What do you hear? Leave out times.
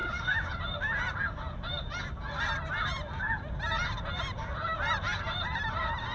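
Snow geese calling: a dense, continuous chorus of many overlapping high-pitched yelps and honks from a large flock.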